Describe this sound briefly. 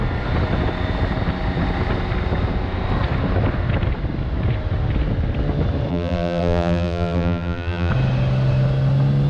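BMW K1600GTL motorcycle's inline-six engine running under way, its note rising and falling a few times with the throttle, with wind rushing over the microphone.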